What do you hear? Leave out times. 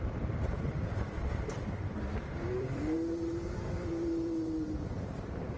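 Side-by-side UTV engine running steadily over the rumble of tyres on a dirt trail.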